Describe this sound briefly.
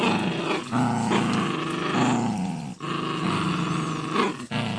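Toy and miniature poodles growling in play during a rope tug-of-war: long stretches of low, wavering growls broken by several brief silences.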